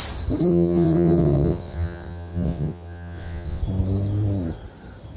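Pet fox whining in drawn-out, low, wavering moans: two about a second long with a short one between them.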